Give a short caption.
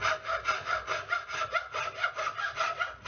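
Hacksaw blade cutting across a thin pine strip held in a vise, rasping back and forth in quick, even strokes with a few short pauses.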